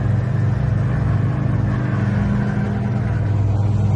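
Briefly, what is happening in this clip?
Diesel engines of an asphalt paver and a double-drum roller running steadily.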